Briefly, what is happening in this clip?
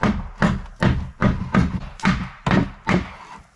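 Hammer driving nails into wooden planks.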